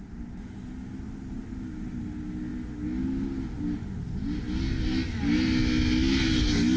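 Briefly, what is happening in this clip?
Rally car engines running hard on a gravel stage. The first grows from faint to loud and holds at high revs.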